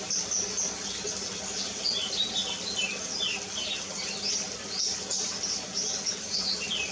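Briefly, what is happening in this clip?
Several small aviary birds chirping and twittering, with many short high chirps throughout.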